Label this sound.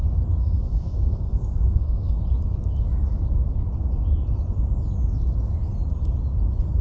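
birds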